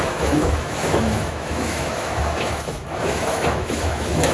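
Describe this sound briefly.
Cardboard packing box scraping and rubbing as it is slid up off a refrigerator, with small knocks of the cardboard.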